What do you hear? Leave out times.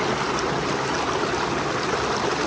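Mountain stream rushing over rocks, a steady wash of running water.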